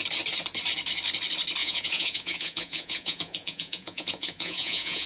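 Metal fork beating an egg into cake batter in a wooden bowl: quick, even scraping and slapping strokes, several a second.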